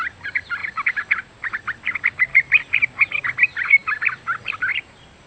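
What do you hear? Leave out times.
A young yellow-vented bulbul (trucukan) calling in bursts of rapid chattering notes.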